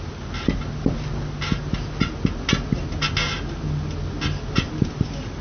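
Felt-tip marker writing on a whiteboard: faint scratchy strokes and small taps of the tip. Two sharper taps about half a second in are the loudest, followed by a run of lighter ticks.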